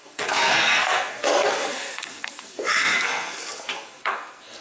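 Glassware and dishes clinking and knocking as they are handled on a small wooden table, in several separate bursts.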